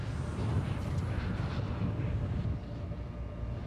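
Steady deep rumble with an even rushing hiss over it: the engine and flight sound of sci-fi ships in a TV episode's soundtrack.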